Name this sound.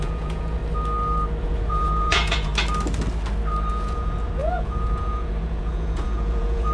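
backup alarm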